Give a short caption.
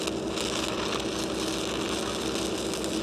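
Stick-welding arc crackling and hissing steadily as a cellulose-coated electrode burns along a steel pipe joint, with a steady engine hum underneath.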